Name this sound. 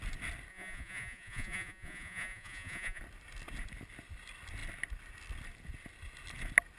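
skis on snow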